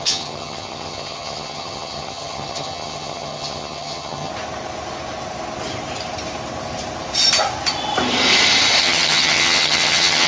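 Metal lathe running with a steady hum, a sharp click shortly after the start and a clatter of metal about seven and a half seconds in. Then a much louder steady machine noise with a high hiss takes over and keeps going.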